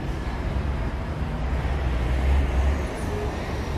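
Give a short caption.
City street ambience.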